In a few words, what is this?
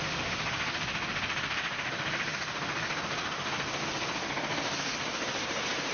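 steam train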